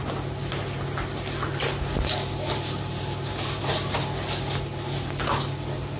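Soft handling noises as pizza dough is stretched by hand in plastic gloves: a few faint taps and rustles, with a sharper click about two seconds in and another near the end, over a steady low hum.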